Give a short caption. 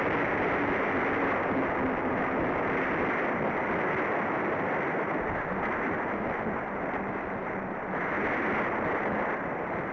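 Loud steady rush of airflow heard from onboard a Twinstar RC plane.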